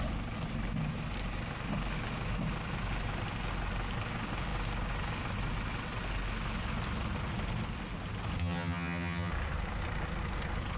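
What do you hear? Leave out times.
Zetor Proxima 90 Plus forestry tractor's diesel engine running steadily, with a few short knocks early on.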